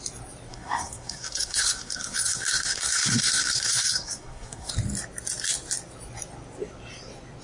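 Rapid scratchy rustling for about two and a half seconds, with a single soft low thump near its end, from a small plastic bottle being handled.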